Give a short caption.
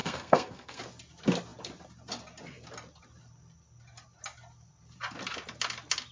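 A Cub Cadet riding tractor with an Onan Elite 140 engine fails to start: the engine doesn't crank at all. There are only scattered knocks.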